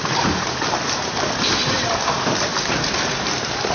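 Hailstones and heavy rain pelting down on a wet concrete path and lawn: a loud, dense clatter of individual hail impacts over a steady hiss of rain, with one sharper crack about one and a half seconds in.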